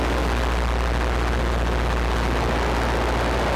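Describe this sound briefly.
Paramotor engine and propeller running steadily in flight, a constant loud drone.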